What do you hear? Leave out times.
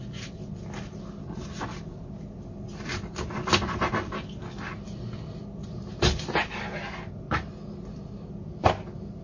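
Kitchen knife cutting raw chicken legs and thighs off the bone on a plastic cutting board: scattered short clicks and taps of the blade against the board.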